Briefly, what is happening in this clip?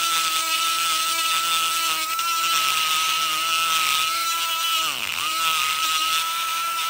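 Vintage Dremel 370 rotary tool running with a ball-shaped burr, grinding into pine knot wood: a steady high whine over a rasping, fluctuating grind.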